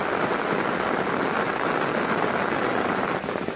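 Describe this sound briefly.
Heavy rain falling in a steady, dense hiss.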